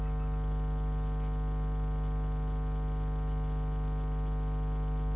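Steady electrical mains hum with a buzz of evenly spaced overtones above it, unchanging and with nothing else over it.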